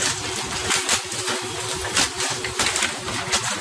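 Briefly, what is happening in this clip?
Steady rush of sea spray and water along a fishing boat's hull with a constant low hum, broken by frequent sharp slaps as hooked tuna are swung aboard and hit the deck.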